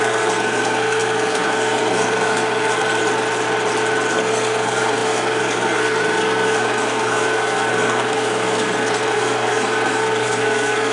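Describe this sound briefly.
Film projector running with a steady mechanical whir and a constant hum.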